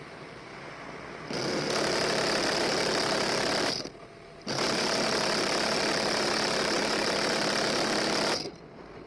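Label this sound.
minigun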